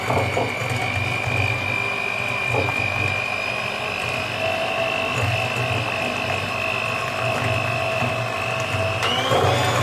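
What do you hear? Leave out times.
Electric hand mixer running steadily, its beaters whipping eggs and sugar in a glass bowl until the sugar dissolves.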